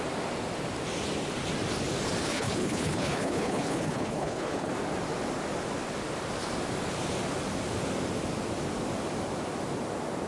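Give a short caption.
Ocean surf: waves breaking and washing up a sandy beach in a continuous rush. The rush swells as several waves break in turn.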